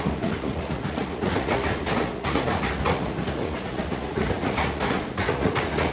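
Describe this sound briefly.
Indian Railways passenger coaches rolling past along the platform, with a steady rumble and a continuous run of wheel clicks as the steel wheels cross the rail joints.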